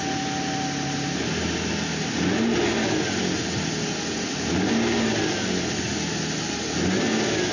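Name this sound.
car engine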